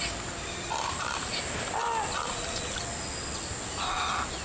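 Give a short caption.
Birds calling.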